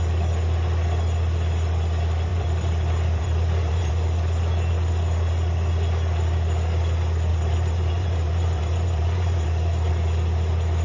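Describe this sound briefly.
Truck-mounted borewell drilling rig running while drilling: a loud, constant low drone with a steady rushing noise over it.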